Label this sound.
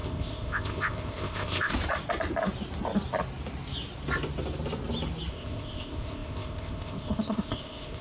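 duck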